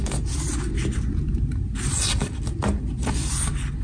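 Sheets of copy paper rustling and sliding against each other as they are handled: soft scrapes and one sharp tick about three seconds in, over a low steady hum.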